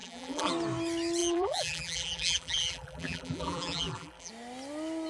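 Lions growling, with two long drawn-out bellowing calls that rise into a held tone; the first breaks sharply upward at its end, and the second runs on past the end. Rough low growling comes between the calls, with high squeals over the top.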